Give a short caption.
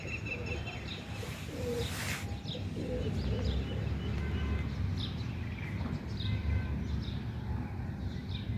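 Birds chirping and calling.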